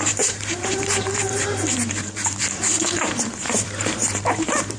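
Newborn puppies whimpering and squeaking, with one longer whine that sinks in pitch about a second in. Short clicks and smacks sound among the cries, the loudest right at the start.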